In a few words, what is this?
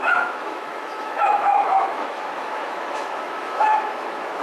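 dog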